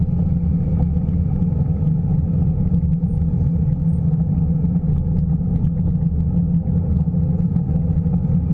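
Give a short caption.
Steady low rumble of wind buffeting the microphone of a camera mounted on a moving bicycle, mixed with road traffic on the avenue alongside.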